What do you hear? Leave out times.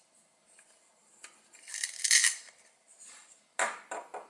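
Velcro tearing as the two plastic halves of a toy lettuce are pulled apart, in short rasping rips.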